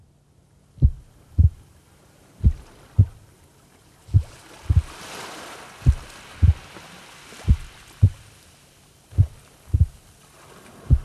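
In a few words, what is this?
heartbeat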